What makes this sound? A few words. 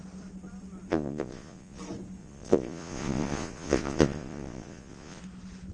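wind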